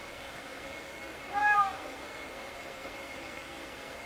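A house cat meowing once: one short call that rises and falls in pitch, about one and a half seconds in.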